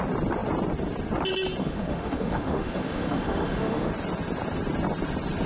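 Wind buffeting the microphone over a motorcycle's engine running steadily on the move, with one short vehicle horn toot about one and a half seconds in.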